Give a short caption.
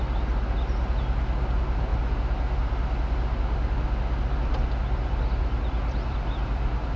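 A car running and driving, with wind rumbling on the microphone.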